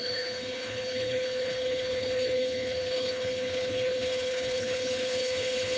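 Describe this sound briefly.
Power sanding a turned bowl's base with a sanding pad in a cordless drill against the work on the lathe.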